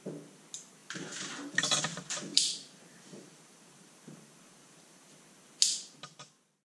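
Thin steel wires rattling and scraping against each other as they are handled and pushed into a black cog, with a busy run of clinks about half a second in and a sharp click near the end, after which the sound cuts off suddenly.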